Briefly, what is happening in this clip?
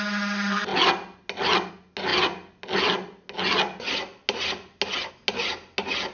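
Hand file scraping across a steel socket wrench to take off rust pitting and surface marks.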